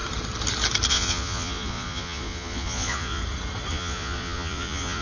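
Radio-controlled rock crawler picking its way over stones, its tyres and chassis crunching and clattering on rock and dry leaves, with a burst of rapid crackling about half a second in and scattered single clicks after.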